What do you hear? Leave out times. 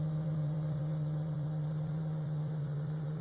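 Homemade CNC router running while its stepper-driven gantry moves across the bed: a steady motor hum with overtones and some added mechanical noise.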